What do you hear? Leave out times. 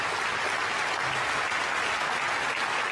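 Large seated audience applauding steadily: many hands clapping in a dense, even wash.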